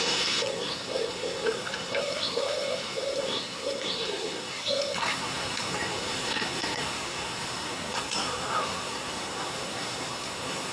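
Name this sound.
pigeon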